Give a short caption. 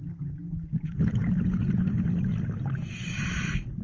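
Scuba regulator breathing underwater.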